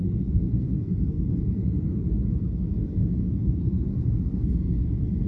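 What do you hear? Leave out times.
Steady cabin rumble of a Boeing 737-500 on approach, heard from a window seat over the wing: engine and airflow noise with a faint steady whine above it.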